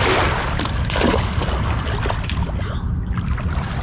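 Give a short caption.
Water splashing and sloshing as someone wades through shallow water, in several uneven surges, over a steady rumble of wind on the microphone.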